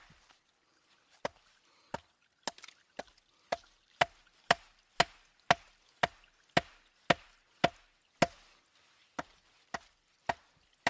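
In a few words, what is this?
hammer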